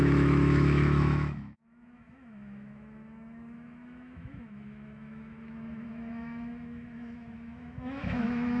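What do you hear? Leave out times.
Cross-country rally cars racing on dirt tracks, in three cut-together passes. First an engine revs up and shifts through the gears.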